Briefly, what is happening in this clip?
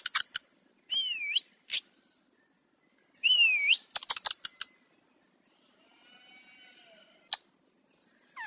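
Indian ringneck parakeets calling: bursts of rapid chattering squawks and bent, whistled notes.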